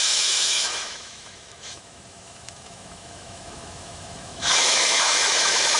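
Steam hissing loudly through a boiler's steam injector as its valve is worked to get the injector to pick up. The hiss dies away about half a second in and comes back suddenly near the end.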